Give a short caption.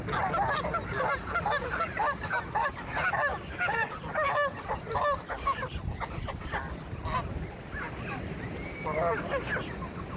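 A flock of Canada geese honking.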